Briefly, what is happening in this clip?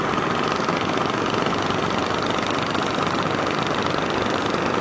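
Fishing boat engines running steadily, an even mechanical drone that does not change.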